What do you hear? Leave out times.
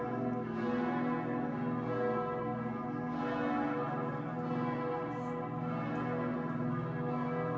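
Church bells pealing: several bells struck over and over, their tones ringing on into each other.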